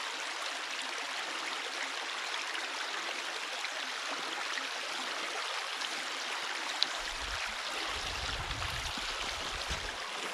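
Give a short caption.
Small peaty mountain stream trickling and gurgling steadily.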